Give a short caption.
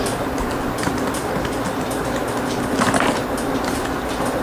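Keys tapped on a computer keyboard as a search phrase is typed, in short irregular runs of clicks.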